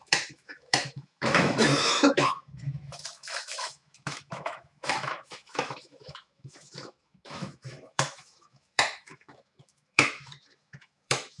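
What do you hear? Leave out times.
A cardboard trading-card box being handled and opened: a string of light clicks, taps and knocks of cardboard on a glass counter.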